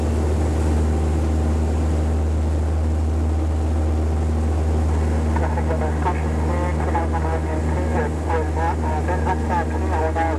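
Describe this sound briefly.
Piston engine and propeller of a single-engine high-wing light aircraft at takeoff power, a loud steady drone heard inside the cabin through the takeoff roll and lift-off.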